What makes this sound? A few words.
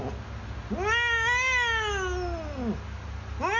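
cat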